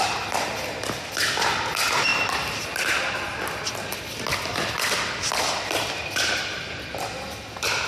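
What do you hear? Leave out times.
Pickleball paddles striking a plastic pickleball during rallies: sharp pops at irregular intervals, some close and loud, others fainter from neighbouring courts, over the hum of a large indoor sports hall.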